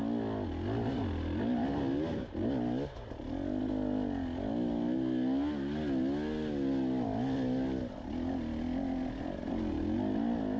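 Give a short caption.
Dirt bike engine running under a constantly changing throttle as it is ridden up a rutted hill trail, its pitch rising and falling. It drops off briefly a few times when the throttle is closed.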